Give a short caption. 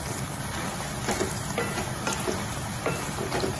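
Shrimp sizzling in garlic butter in a frying pan while a wooden spatula stirs them, with light scrapes and taps of the spatula against the pan.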